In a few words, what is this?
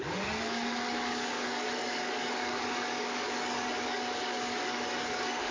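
leaf blower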